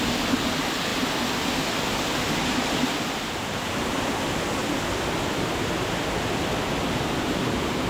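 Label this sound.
waterfall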